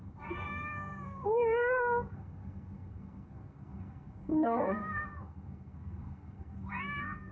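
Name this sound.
cat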